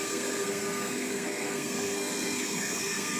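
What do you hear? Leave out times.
Multi-spindle CNC wood-carving routers running: a steady whine of the spindles over a constant rushing noise.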